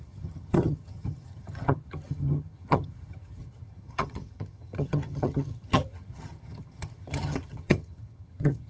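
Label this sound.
knocking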